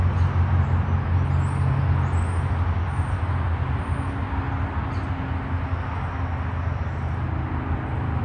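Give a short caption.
Car engine running with a steady low drone.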